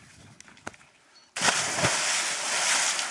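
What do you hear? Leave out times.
A person jumping into a lake.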